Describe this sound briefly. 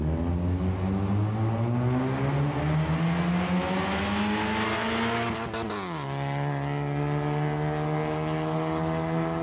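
Honda Stream RSZ with a custom stainless-steel downpipe and full stainless exhaust, accelerating hard.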